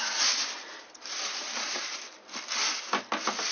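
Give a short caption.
Thin plastic bin bag rustling and crinkling as it is spread open and pushed into a metal bin.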